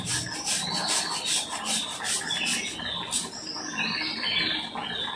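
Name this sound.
grater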